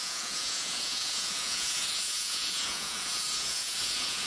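Chemical vapour leaking under pressure from the roof fittings of a railway hopper car, a steady loud hiss.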